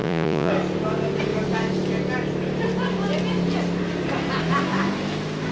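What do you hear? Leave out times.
Street ambience.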